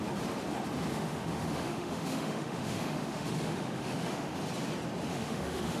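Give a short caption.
CSX freight train of autorack cars rolling past: a steady rumble of steel wheels on the rails.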